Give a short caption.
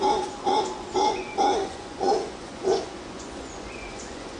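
Mantled howler monkey calling.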